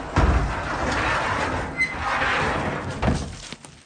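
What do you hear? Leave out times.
An empty IBC tote, a plastic tank in a steel cage, tipped off a trailer and dropped onto the ground.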